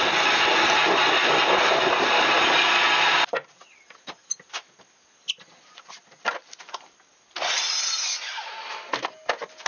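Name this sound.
miter saw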